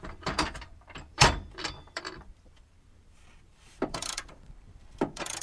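Ratchet wrench clicking in short bursts as the trailer hitch's mounting bolts are tightened, with one sharper metal knock about one and a half seconds in.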